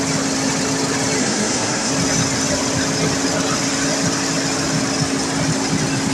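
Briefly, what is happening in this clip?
Small rice mill running steadily, a constant mechanical hum under an even rushing noise as milled rice pours over its sieve tray.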